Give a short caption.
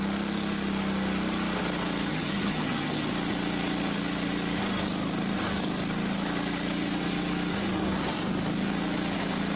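Cub Cadet riding mower's small gas engine running steadily with the choke off, on a throttle cable freshly hooked straight to the carburettor butterfly.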